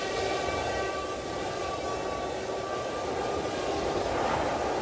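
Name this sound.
motor hum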